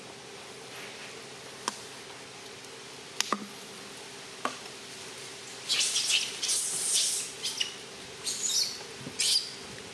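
Baby long-tailed macaque giving a run of short, high-pitched squealing cries from about five and a half to nine and a half seconds in, after a few sharp clicks.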